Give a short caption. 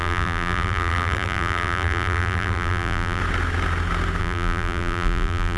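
Light airplane's piston engine and propeller droning steadily as heard inside the cockpit during aerobatic flight, with the engine note shifting slightly a few times.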